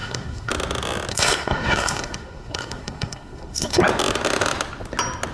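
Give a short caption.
Metal wrenches gripping and turning on a gas valve's threaded pipe fitting: scattered clicks, knocks and short scrapes of steel jaws on metal.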